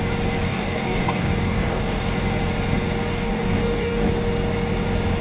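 A workshop machine running steadily: an even hiss with a constant hum through it.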